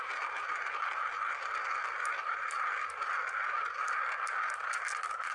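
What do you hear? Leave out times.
Glass marbles rolling round a plastic spiral bowl of a marble run, a steady whirring roll with scattered clicks that ends in a few sharp clacks as they drop through the centre hole. After a short silence comes a dense, steady clatter of many glass marbles swirling and knocking together in a plastic funnel.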